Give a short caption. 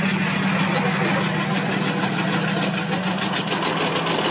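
Engines of historic military vehicles running, a steady low hum with a fast even pulse.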